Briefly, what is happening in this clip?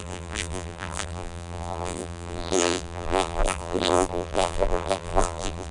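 Close-miked chewing of a mouthful of cabbage kimchi with curry rice.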